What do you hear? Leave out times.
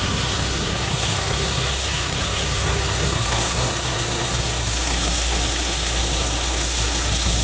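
MTD snowblower's Tecumseh single-cylinder engine running under load while clearing heavy wet snow.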